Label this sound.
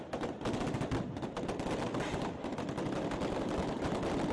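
gunfire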